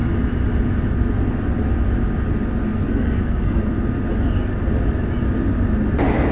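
Steady rumble and rail noise of a moving passenger train, heard from inside the coach. The sound changes abruptly about six seconds in.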